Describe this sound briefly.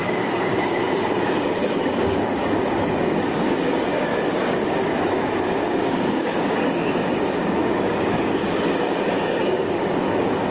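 Container freight train's loaded flat wagons rolling past at close range: a steady, loud rumble and clatter of steel wheels on rail.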